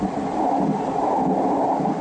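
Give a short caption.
Ultrasound scanner's spectral Doppler audio, the sound of blood flow in abdominal vessels.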